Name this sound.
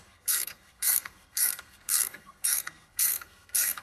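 ratchet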